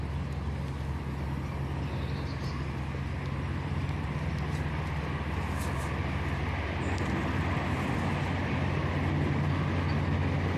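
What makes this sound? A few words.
ambient rumble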